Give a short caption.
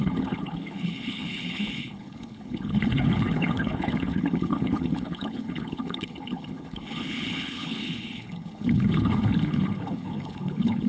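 A scuba diver's regulator breathing, heard underwater through a GoPro dive housing.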